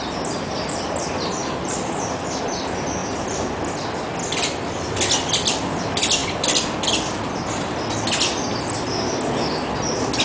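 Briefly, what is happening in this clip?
Saffron finches (canário-da-terra) chirping: repeated clusters of short, high calls coming and going over steady background noise.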